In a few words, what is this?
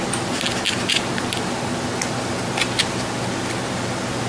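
kitchen handling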